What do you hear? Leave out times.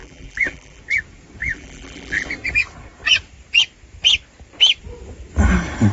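Newly hatched goslings peeping.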